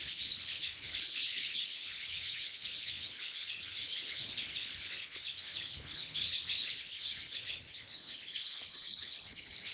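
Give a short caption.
A mixed group of captive siskins (black-headed, yellow-bellied, hooded and related Spinus finches) twittering constantly, with three louder, fast rattling trills.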